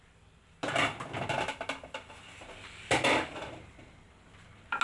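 Kitchenware being handled and set down on a counter: a clatter about a second in, a sharper knock about three seconds in, and a short click near the end.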